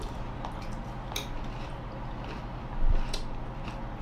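Scattered light clicks and clinks of tableware being handled on a table, a few sharp ones standing out, over a steady low hum.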